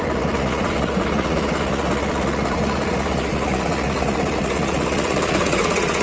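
ACE 854 NG tractor's three-cylinder 2854 cc diesel engine idling steadily.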